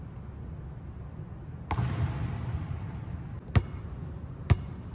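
Basketball landing on the hardwood court and bouncing, three impacts that come closer together each time. The first is followed by a long echo through the large empty arena.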